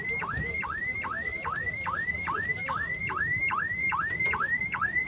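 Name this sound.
car alarm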